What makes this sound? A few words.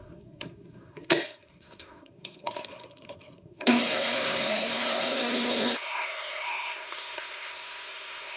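table saw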